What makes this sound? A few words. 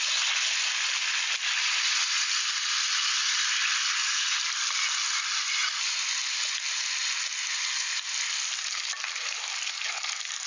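frying pan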